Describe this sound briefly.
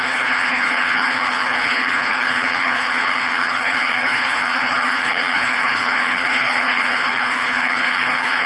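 Paramotor engine and propeller running steadily in flight, heard close up from the frame.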